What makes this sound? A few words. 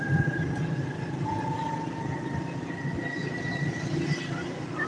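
road traffic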